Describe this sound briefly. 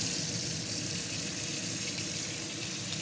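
Steak sizzling in a hot frying pan: a steady hiss that never lets up, with a steady low hum underneath.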